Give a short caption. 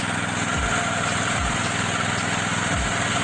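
Petrol engine of a Neva walk-behind tractor running steadily under load, driving a rotary disc mower through tall grass.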